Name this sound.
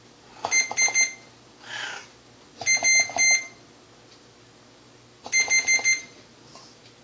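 multimeter beeper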